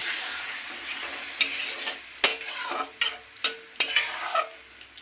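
A spoon stirring a potato and aubergine curry in a hot pan, with sizzling as water is added to the fried masala. Several sharp knocks of the spoon against the pan come through in the middle, and the sizzling dies down near the end.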